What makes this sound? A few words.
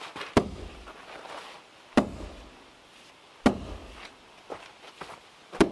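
sledgehammer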